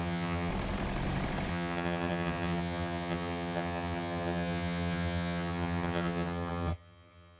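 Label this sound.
vehicle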